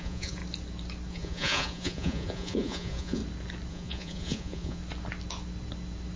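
Close-up mouth sounds of biting and chewing roasted alligator meat off the bone: scattered wet clicks and smacks, the loudest a sharp bite about one and a half seconds in and another about a second later.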